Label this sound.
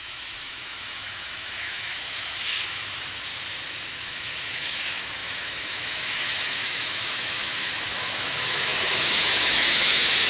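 freight train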